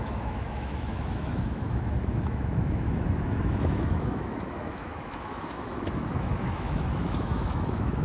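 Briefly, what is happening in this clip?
City street traffic: engine rumble and tyre noise from cars and a double-decker bus passing close, rising and falling as vehicles go by, with voices of passersby.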